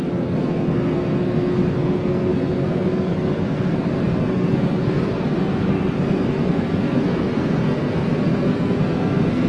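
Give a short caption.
Mercedes-Benz E55 AMG's supercharged V8 accelerating hard, heard from inside the cabin over heavy road and wind noise.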